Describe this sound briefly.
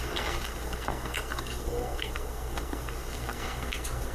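Close-miked chewing of deep-fried rib meat: many short, scattered wet mouth clicks and smacks over a steady low hum.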